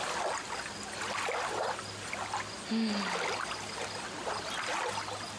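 Soft background ambience of gently trickling, lapping water, with irregular small splashes. A brief low falling tone sounds about two and a half seconds in.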